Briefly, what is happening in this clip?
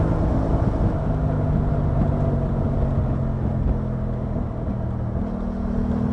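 Aprilia Tuono 660's parallel-twin engine running under way at part throttle.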